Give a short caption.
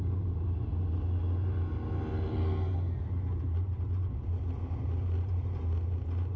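A car driving along a paved street: a steady low rumble of engine and tyre noise.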